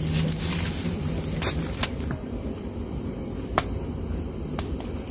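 A few short, sharp clicks and taps, the loudest near the end, as a gloved hand works the food in a metal camping pot on a portable gas stove. Under them is a low, steady background.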